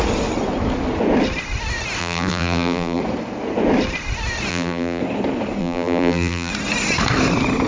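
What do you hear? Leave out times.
Santa Cruz enduro mountain bike riding down a dirt trail.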